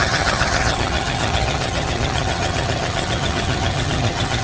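The engine of a 1953 Chevrolet pickup idling steadily, with its generator charging.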